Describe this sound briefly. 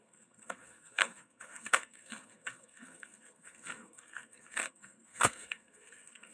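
Plastic mailer and bubble wrap crinkling and rustling as hands unwrap a small parcel: irregular crackles.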